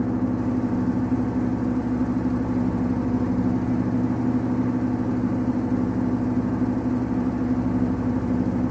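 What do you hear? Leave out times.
Samsung WW80CGC04DAELE front-loading washing machine in its 1000 rpm spin with an unbalanced load: the drum and motor running at a steady speed and a constant pitch.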